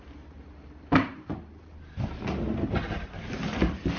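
Cardboard shoebox being handled: a sharp knock about a second in, then rustling and scraping that grows louder toward the end.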